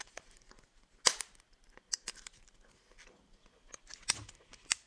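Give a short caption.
Close-miked chewing and crunching of gummy candies: a steady run of sharp clicks.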